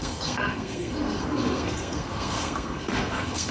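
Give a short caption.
A person eating by hand at the table: quiet chewing with a few short, light clicks and taps of dishes, about four in all.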